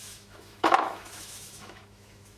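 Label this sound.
hand sanding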